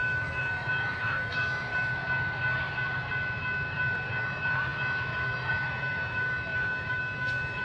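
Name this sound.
locomotive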